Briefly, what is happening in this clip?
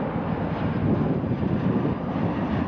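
Avelo Boeing 737's jet engines running at approach power as the airliner passes low overhead with its landing gear down.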